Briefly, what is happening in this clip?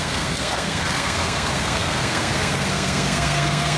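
Traffic noise.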